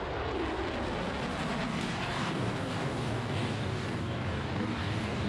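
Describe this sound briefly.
USAF F-16 fighter's single jet engine roaring in afterburner as it flies overhead.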